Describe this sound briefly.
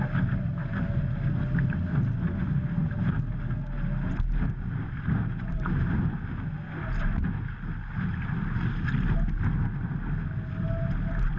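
Water splashing and rushing against a stand-up paddleboard's nose, with wind buffeting the board-mounted camera's microphone.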